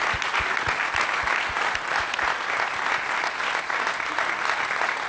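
Audience applauding steadily in a theatre, a dense patter of many hands clapping.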